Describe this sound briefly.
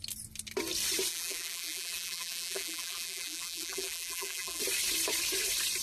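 Whole spices (bay leaf, star anise, kalpasi, cardamom, cloves) sizzling in hot oil in an aluminium pot as they are tempered for biryani, with a metal ladle scraping and clicking against the pot as they are stirred.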